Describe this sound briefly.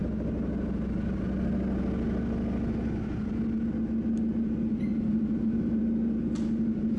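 Three motorcycles idling together at a steady loud level: an Indian FTR 1200 V-twin on a Toce low-mount full exhaust, a Harley-Davidson Roadster V-twin on Vance and Hines shorty pipes, and a Honda Hornet 600 inline-four on unbaffled slip-ons.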